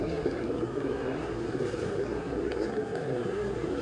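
Pocket-rocket-style canister gas stove burning on full blast: a steady hiss of gas and flame under a small pot of water.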